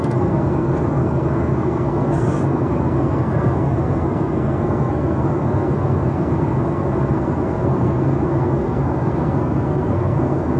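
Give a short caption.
Steady cabin noise inside a Boeing 737 MAX 8 in descent: the drone of its CFM LEAP-1B engines and the rush of air past the fuselage, an even, unbroken sound with a low hum.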